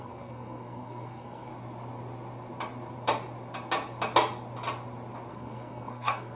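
Small hand tools clinking on metal hardware while the bracket bolts are done up by hand: a scattered run of short, light metallic clicks and taps, about eight of them, starting about two and a half seconds in, over a steady low hum.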